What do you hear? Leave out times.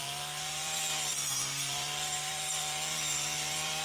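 Engine brush cutter cutting weeds.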